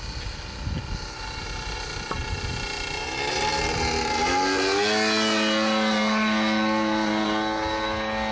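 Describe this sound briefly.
A radio-controlled model plane's DLE-55 single-cylinder two-stroke gasoline engine in flight.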